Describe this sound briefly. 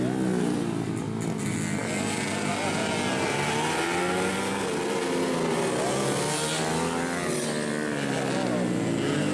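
Two-stroke road-race motorcycles, Yamaha F1ZR among them, on racing exhausts, revving hard through the gears as they pass. Several engine notes overlap, rising and falling over and over.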